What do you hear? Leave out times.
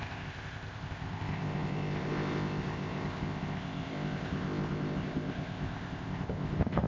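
City street traffic, mostly motorbike engines, as a steady rumble.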